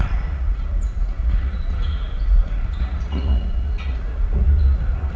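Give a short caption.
Futsal players' shoes squeaking on a wooden sports-hall floor in many short, high chirps.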